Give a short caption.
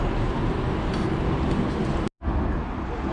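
Tram at a station platform: a steady low rumble of the tram and platform noise.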